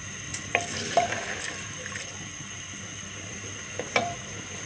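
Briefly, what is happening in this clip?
Mutton curry sizzling in a clay handi with its cooking water nearly dried off, stirred with a wooden spoon.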